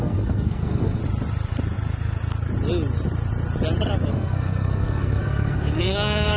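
Steady low rumble of a moving road vehicle's engine and tyres, heard from on board while driving along a paved road.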